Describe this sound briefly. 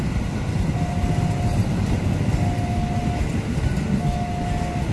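Diesel-hauled passenger train passing close by: a steady low rumble of the locomotive and coaches rolling along the track.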